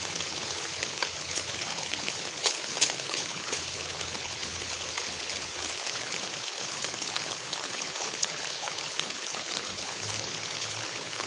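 Light rain falling steadily on a muddy puddle and wet ground, a constant patter with scattered louder single drops.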